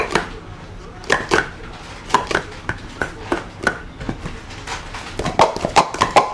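Plastic sport-stacking cups clacking against each other and the mat as a 3-3-3 is stacked: separate taps at first, then a quick run of clatters from about two-thirds of the way through.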